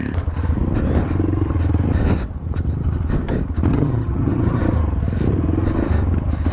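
Honda CRF trail bike engine running as it rides a muddy trail, the throttle opening and easing so the engine note rises and dips, with scattered knocks from the bike over rough ground.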